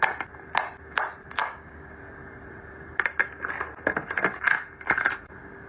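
Quick sharp clicks and taps of makeup compacts and their hard plastic and metal cases being handled, over a steady background hum. There are about five evenly spaced clicks, then after a short pause a quicker cluster of them.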